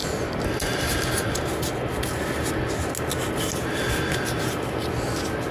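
Aluminum ducting tape being handled and pressed into place with the fingers: faint crinkling and rubbing, with four sharp little clicks, the loudest about half a second in.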